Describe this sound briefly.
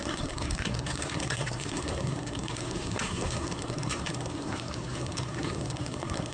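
Hands working a mantis shrimp free from a collapsible crab trap's nylon netting and wire frame: scattered small clicks and rustles of mesh and metal ring.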